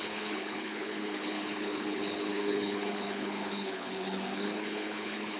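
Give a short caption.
Shark Powered Lift Away NV681UKT upright bagless vacuum switched on.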